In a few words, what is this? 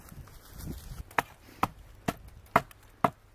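hatchet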